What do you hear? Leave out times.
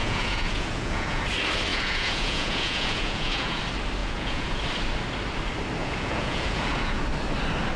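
Heavy diesel machinery working a sugar beet pile: Volvo L180H wheel loaders and tipping trucks running.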